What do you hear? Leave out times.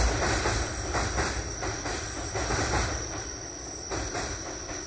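Kintetsu Ikoma Line electric train crossing a railway bridge.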